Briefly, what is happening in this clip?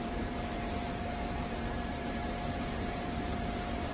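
Pressure washer running: the steady hiss of a high-pressure water jet spraying the back of a bus, over the hum of the washer's motor and pump.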